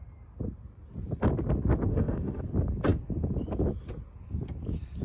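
Wind rumbling on a handheld camera's microphone, with a run of knocks and rustles from handling the camera in the middle.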